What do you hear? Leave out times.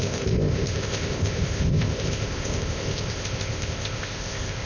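Steady rain with rolls of thunder over it.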